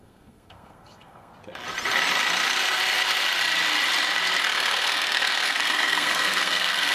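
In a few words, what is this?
tube notcher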